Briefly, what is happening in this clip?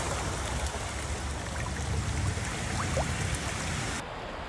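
Floodwater on a street rushing and splashing in heavy rain, a loud steady wash of water.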